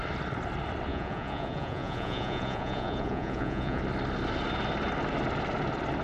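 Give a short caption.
Military helicopter flying past.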